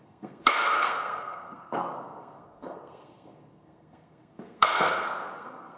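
Two softball bat hits about four seconds apart, each a sharp crack with a ringing ping that fades over a second or so, and a duller thud shortly after the first hit.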